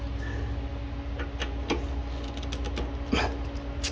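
Scattered metal clicks and clinks of a socket and ratchet being fitted to and worked on a carburetor mounting bolt, a few separate clicks rather than a fast run, over a steady low hum.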